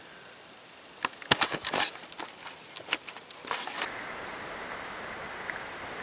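Handling noise from the camera and clothing: a burst of rustling with sharp clicks and crackles, starting nearly one and a half seconds in and lasting about three seconds, over a quiet woodland background.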